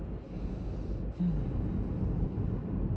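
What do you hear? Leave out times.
Steady low road and engine rumble of a car being driven, heard from inside its cabin.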